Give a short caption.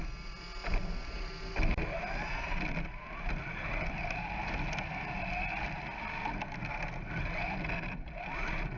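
Brushless electric motor of an RC short course truck whining, rising and falling in pitch as it speeds up and slows down, over a constant rumble of the chassis running on rough tarmac, heard from a camera mounted on the truck itself.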